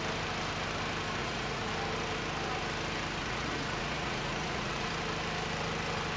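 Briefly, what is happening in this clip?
Fire engine running steadily at a fire scene, its engine and pump making a constant drone, with faint indistinct voices.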